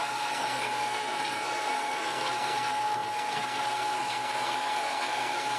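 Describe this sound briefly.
Horizontal metal-cutting band saw running and cutting down through a metal workpiece clamped in its vise.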